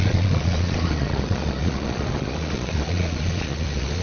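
Car engines running at low revs as cars drive slowly past, a steady low drone.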